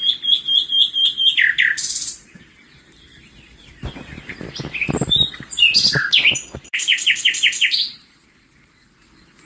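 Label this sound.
bird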